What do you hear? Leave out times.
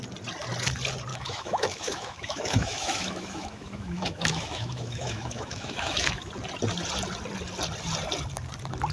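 Water lapping and splashing against the hulls of a Hobie outrigger sailing kayak under way, with scattered small knocks and a low wavering hum underneath.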